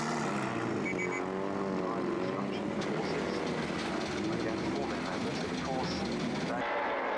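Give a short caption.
Ford Escort RS Turbo's turbocharged four-cylinder engine running close by, its pitch rising and falling as it is revved.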